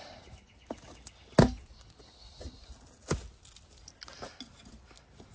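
Scattered clicks and knocks of hands handling things on a car's interior floor, with a louder thump about one and a half seconds in and another a couple of seconds later.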